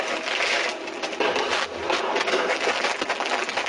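Plastic bag of frozen mixed vegetables crinkling as it is handled, an uneven run of rustles and sharp crackles.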